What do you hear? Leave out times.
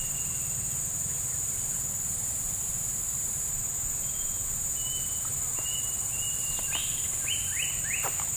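Insects, crickets or cicadas, droning in a steady high-pitched chorus over a wetland rice field.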